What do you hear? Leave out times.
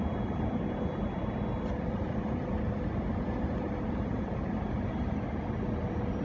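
Steady cabin noise inside an Airbus A319 airliner on final approach: engine and airflow roar with a low steady hum and a fainter higher drone underneath.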